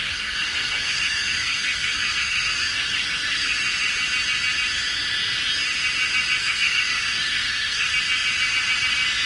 水上巷桃米里, Puli Township - Cicada sounds and Dogs barking
Cicada sounds, Bird sounds, Dogs barking, in the woods
Zoom H2n MS+XY
Nantou County, Puli Township, 華龍巷164號